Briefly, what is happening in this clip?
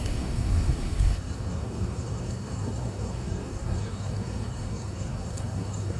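Outdoor ambience with an insect chirping in a steady, high-pitched pulsed trill over a low rumble of wind, beside a charcoal grill fire. A few sharp clicks come through.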